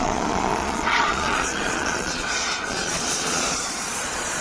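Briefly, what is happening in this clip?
Oxy-fuel cutting torch flame hissing steadily as it is held against steel plate.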